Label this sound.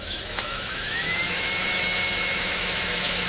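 drill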